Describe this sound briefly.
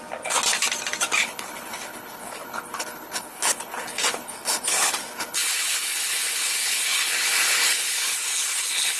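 A walnut box being handled on a bench gives a few sharp knocks and taps.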